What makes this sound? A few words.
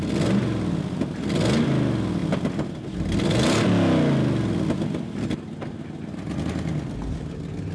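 truck engine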